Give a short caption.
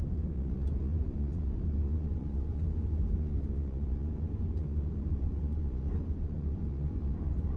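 Steady, loud low cabin roar of an Airbus A320-214 on approach: its CFM56 engines and the rush of air over the fuselage, heard inside the cabin from a seat behind the wing.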